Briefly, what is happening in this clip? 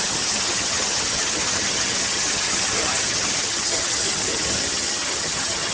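Plasma cutter torch on a CNC plasma table cutting through metal plate: a loud, steady hiss of the plasma arc.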